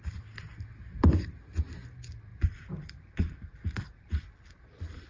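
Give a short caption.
Metal spoon stirring natural peanut butter in a glass jar, working the separated oil back in.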